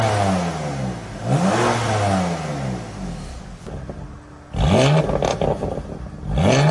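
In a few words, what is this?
car exhaust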